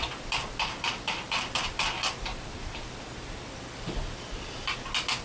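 Metal top-post terminal adapters being screwed by hand onto a car battery's terminals: a quick run of light metallic clicks, about five a second for a couple of seconds, then a few more near the end.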